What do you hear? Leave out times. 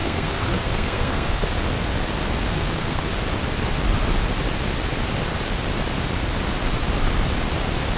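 Steady, even hiss of recording noise with no other sound.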